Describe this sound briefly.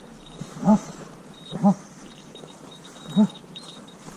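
A Weimaraner puppy gives three short cries.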